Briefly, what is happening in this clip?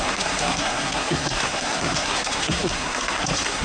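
Outdoor ambience in the snow: a steady hiss and low rumble with many irregular soft taps and crackles.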